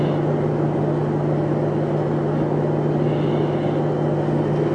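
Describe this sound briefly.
A steady low background hum with a few faint overtones.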